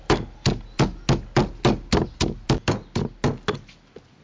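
Pestle pounding chili and garlic in a stone mortar: steady thuds about three a second, dying away and stopping about four seconds in.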